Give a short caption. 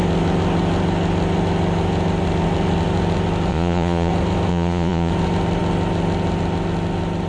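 1978 Enstrom 280C helicopter's piston engine and main rotor running at takeoff power, heard from inside the cockpit: a steady drone with a fast low beat from the rotor.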